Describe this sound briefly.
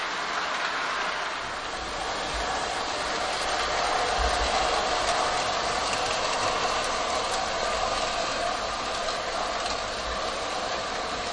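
Gauge 0 model train running on its track, the metal wheels clicking over rail joints and points.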